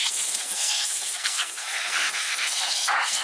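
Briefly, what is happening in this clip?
Canned compressed-air duster spraying through its straw nozzle.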